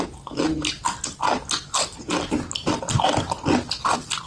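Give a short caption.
Close-miked mukbang eating: a man chewing and biting a mouthful of rice, leaves and pork dry fry, with many irregular sharp wet mouth clicks and smacks.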